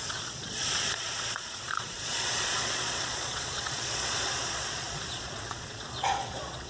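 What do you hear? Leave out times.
Pinscher puppies eating dry kibble from a plastic bowl.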